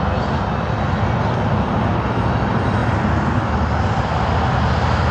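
Steady low rumble of a distant vehicle engine, slowly growing louder.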